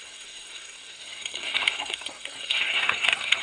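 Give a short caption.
Bubbling and crackling of a scuba diver's exhaled air leaving the regulator underwater, in two long exhalations.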